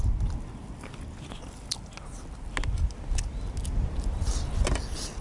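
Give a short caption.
Wind buffeting the microphone outdoors.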